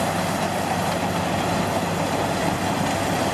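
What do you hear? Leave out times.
Sumo Crown rice combine harvester running steadily as it cuts rice: a constant engine drone mixed with the noise of its cutting and threshing machinery.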